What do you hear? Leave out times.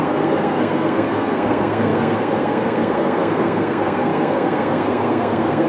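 A steady, unchanging hum with a hiss over it, like a running machine.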